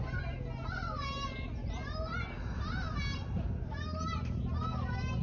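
Children's voices at play, high-pitched calls and shouts rising and falling one after another, over a steady low hum.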